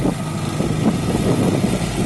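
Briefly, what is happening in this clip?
Motorcycle engine running on the move, with uneven rumbling and crackling road and wind noise.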